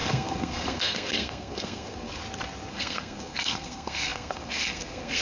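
Wolf-Eyes Raider flashlight having its threaded section screwed on over the batteries: two light clicks, then a series of faint, short scraping rasps from the threads as it is turned.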